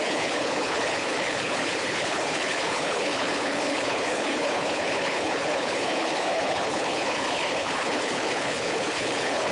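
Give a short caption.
Container freight train hauled by a Renfe class 335 diesel-electric locomotive passing close by.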